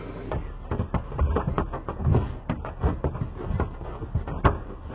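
Young goats' hooves clattering irregularly on wooden planks: quick uneven taps with a few duller thuds.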